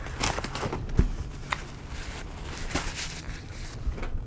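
Paper napkins and food wrappers being handled on a countertop, giving scattered crinkles and clicks, with a dull knock about a second in.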